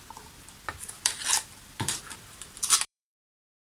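Plastic cups handled while paint is poured from one cup into another: a few light knocks and rustles in short bursts, then the sound cuts out to dead silence about three seconds in.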